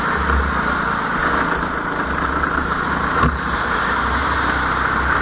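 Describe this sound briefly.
Go-kart engine running steadily through a race, with a high-pitched tyre squeal coming and going several times.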